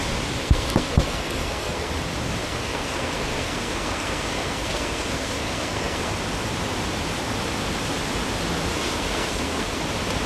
Soundscapes > Urban
traffic hum on a wet and rainy crossing B
Traffic hum at a crossroad night, with wet asphalt and some rain. The wet floor adds noise to the soundscape. Recorded with Zoom H2.